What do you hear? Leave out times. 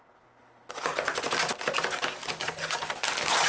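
Napa cabbage leaves being snapped off the head and torn, a run of crisp cracks and crackles after a quiet start.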